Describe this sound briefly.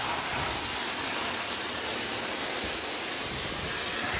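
LNER A3 Pacific 60103 Flying Scotsman drawing slowly into a platform with its cylinder drain cocks open.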